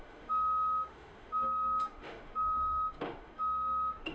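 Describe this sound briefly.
Travel alarm beeping steadily on a Caterpillar 390F excavator as it tracks.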